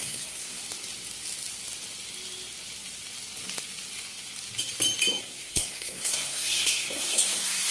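Potato sticks sizzling steadily in hot oil in a wok, with a metal spatula scraping and clinking against the pan as they are stirred in the second half.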